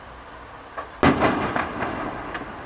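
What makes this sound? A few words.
fireworks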